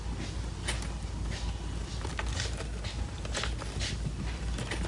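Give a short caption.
A small white mouse scurrying over loose chip bedding in a plastic tub: faint, scattered rustles and small clicks, over a low steady hum.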